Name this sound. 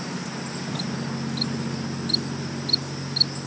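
animal chirps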